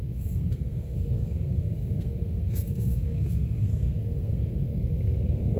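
Low, steady rumble of wind buffeting the microphone, with a few faint ticks.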